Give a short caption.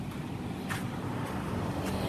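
Steady hum of road traffic, with a few faint voice fragments and light clicks over it.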